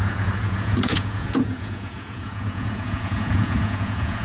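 Car engine idling steadily with a low hum, and two sharp clicks about a second in, half a second apart.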